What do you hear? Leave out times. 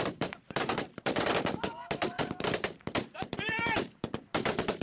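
Automatic gunfire in long, rapid bursts broken by short pauses.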